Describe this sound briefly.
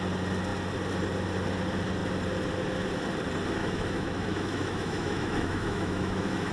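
Kubota combine harvester running steadily, its diesel engine giving a low, even hum under a dense mechanical noise.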